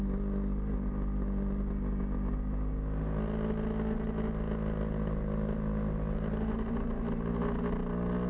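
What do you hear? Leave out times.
FPV quadcopter's motors and propellers whining steadily.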